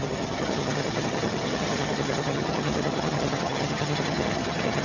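Helicopter flying low and close: a steady rapid beat of rotor blades over dense noise, with a steady high whine. It swells in over the first half second.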